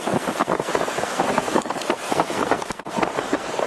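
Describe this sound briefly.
Strong storm wind buffeting the microphone over the roar of heavy breaking surf, with rain.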